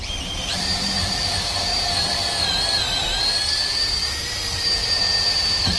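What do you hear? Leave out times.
Cordless drill boring up into a plywood substrate.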